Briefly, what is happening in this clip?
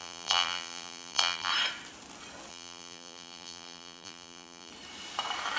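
Hot tempering oil with spices being ladled from a kadhai into a pot of cooked dal, sizzling sharply each time a ladleful goes in. There are four or five short bursts.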